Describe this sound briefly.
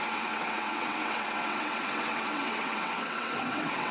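A Tormach 1100 CNC with a Duality Lathe turning a wooden spindle: steady machine whine mixed with the hiss of the pointed tool cutting the wood.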